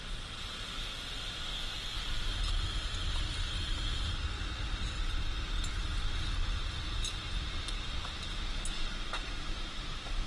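Knife-making forge burning with a steady rushing noise over a low rumble, with a few light metallic clinks of tongs and steel in the second half.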